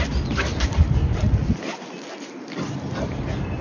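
A Rottweiler at play, heard as a run of short, noisy breaths and scuffles without barking, over a low rumble on the microphone. The rumble drops away for about a second in the middle.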